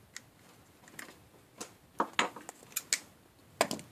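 A series of sharp, irregular metallic clicks as needle-nose pliers pull the crimped spade connectors off the terminals of an old Shopsmith Mark V on/off switch.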